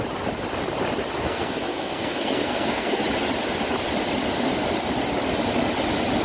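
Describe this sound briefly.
Floodwater rushing over the stepped overflow of a reservoir weir, a loud steady rushing noise.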